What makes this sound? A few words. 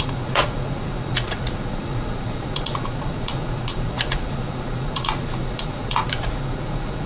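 keyboard and mouse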